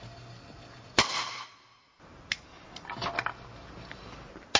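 Two firecracker bangs inside a 1.5-litre plastic bottle, small Minerva-type flash bangers. Each is a single sharp crack with a short ringing tail, the first about half a second in and the second near the end, with a few light scuffs and taps between them.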